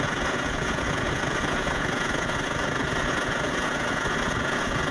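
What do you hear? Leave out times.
MSR Firefly liquid-fuel stove burner running with a steady hiss, still warming up after priming and not yet fully going.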